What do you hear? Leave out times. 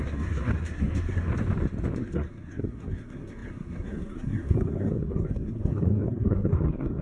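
Wind rumbling and gusting on the microphone outdoors, with clicks of camera handling.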